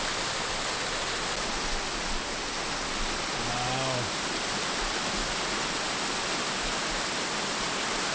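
Mountain brook pouring down a snowy, icy rock cascade in a steady rush of water, with a brief low hum about three and a half seconds in.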